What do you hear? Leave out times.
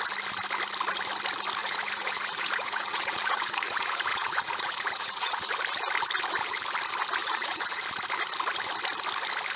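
Aquarium water bubbling and trickling steadily without a break, as from an air-stone bubble column.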